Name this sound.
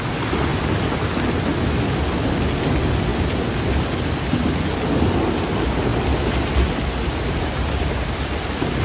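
thunderstorm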